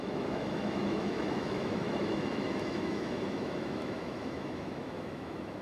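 A passing vehicle: a low rumble that swells about half a second in and slowly fades, with a faint high whine over it.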